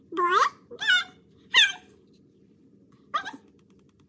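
Speech only: three short, high-pitched words, "boy, girl, girl", naming picture cards, then a brief sound near the end.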